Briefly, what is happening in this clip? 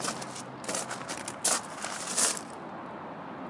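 Handling noise: irregular rustles and small clicks from paper and a hand-held recording device being moved about.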